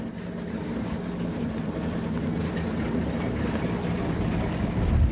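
Dump truck engine and tyres on a gravel road, the noise building steadily and loudest near the end as the truck draws close.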